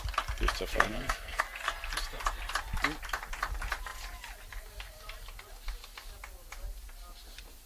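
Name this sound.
applause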